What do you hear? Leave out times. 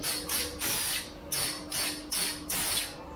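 Automatic crystal-pendant making machine running with a steady hum, broken by a rapid series of short, sharp hissing bursts.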